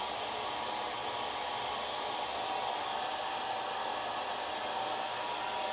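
Handheld hair dryer running steadily, a blowing rush of air with a faint steady whine from its motor.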